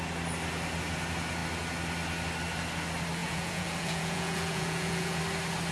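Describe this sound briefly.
Okuma Captain L-470 CNC lathe running a program: a steady low machine hum.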